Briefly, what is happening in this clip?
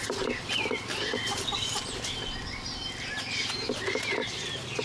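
Small birds chirping.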